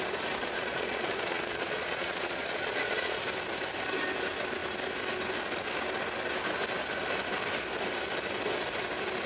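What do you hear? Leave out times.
Loaded coal cars of a freight train rolling past: a steady, unbroken noise of steel wheels running on the rails and the cars rattling.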